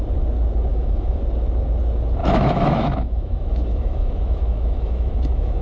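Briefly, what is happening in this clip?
Motor vehicle's steady low rumble.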